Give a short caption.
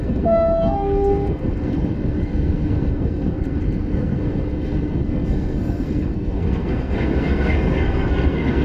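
Diesel railway engine running steadily at close range.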